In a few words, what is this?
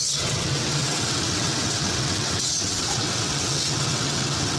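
spoon in wok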